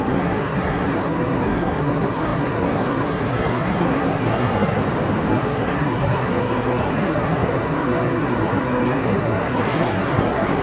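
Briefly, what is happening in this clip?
Boeing 747-400's four jet engines running steadily at low taxi power as the airliner taxis toward the runway, a constant even rumble with no change in thrust.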